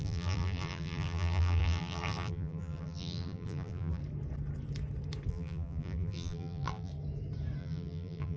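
Water poured into a bowl of flour for about two and a half seconds, then a spoon stirring the batter, with a few sharp clicks of utensils against the bowl.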